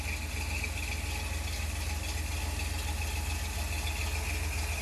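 Custom Jeep CJ7's 350 cubic-inch Chevrolet V8, built with a 282 cam and breathing through a Magnaflow dual exhaust, idling steadily with an even low throb.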